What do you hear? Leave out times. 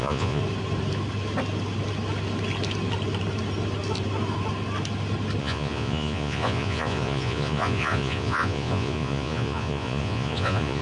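Domestic ducks feeding from a tarp.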